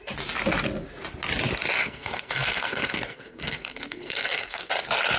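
Sheets of paper crinkling and rustling in irregular bursts, with sharp crackles, as hands handle a folded paper package.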